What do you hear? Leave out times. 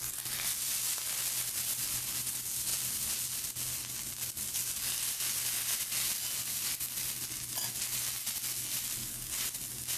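Halved lobster tails sizzling on a hot teppanyaki steel griddle.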